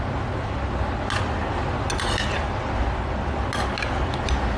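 Metal spoon clinking against a small glass dish as sambal is spooned into it. It makes about seven short, sharp clinks, a few of them in quick succession.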